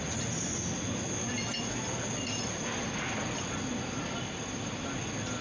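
Steady engine rumble and cabin noise inside a bus, with a thin, steady high-pitched whine. Two short clicks come a little under two seconds in and about two and a half seconds in.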